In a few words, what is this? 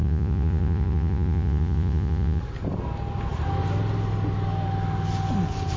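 motorcycle engine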